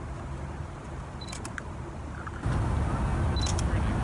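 Camera taking photos twice: a short high autofocus beep followed by sharp shutter clicks, about one and a half seconds in and again near the end. A louder low rumble sets in a little past halfway.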